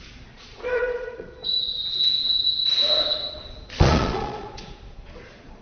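Kendo exchange in a large wooden hall. A kiai shout comes about half a second in, then a steady high tone holds for about two seconds. About three and a half seconds in, a sharp loud thud of a strike or stamping footwork on the wooden floor is followed by another shout.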